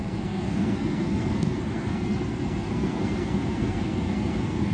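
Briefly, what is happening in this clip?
Steady cabin noise inside a parked Boeing 777-300ER: a low, even hum of the air-conditioning and ventilation, with a faint steady high whine running through it.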